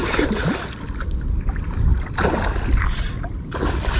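Hooked redfish thrashing and splashing at the water's surface right beside the paddleboard, in several short bursts of splashing about two seconds apart.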